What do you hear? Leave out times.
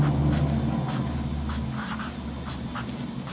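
Irregular light clicks and scratches.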